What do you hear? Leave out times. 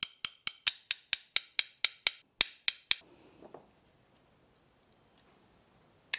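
Metal end of a Toyo glass cutter tapping the underside of a scored piece of stained glass to run the score.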